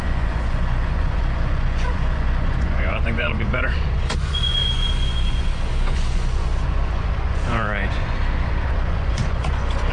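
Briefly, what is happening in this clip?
Kenworth truck's diesel engine running at low speed with a steady low drone as the truck creeps forward a short way.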